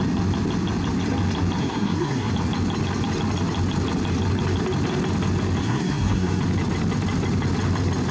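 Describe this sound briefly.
Diesel engines of tracked hydraulic excavators running steadily in a continuous, even drone.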